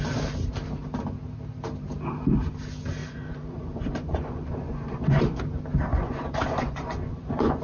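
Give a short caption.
Cardboard Mac mini box handled on a desk as its tight lid is worked off, with faint rubbing and three brief knocks spread through.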